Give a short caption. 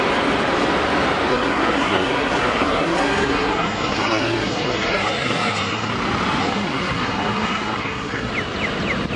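Night-time city road traffic: a steady rumble of engines and tyres.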